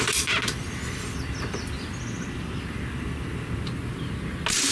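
Umarex Ruger 10/22 CO2 air rifle firing one .177 lead pellet with a single sharp pop near the end. A few short mechanical clicks come first as the rifle is handled.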